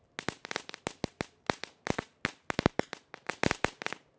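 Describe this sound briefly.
'Fury' ground firework going off in the grass.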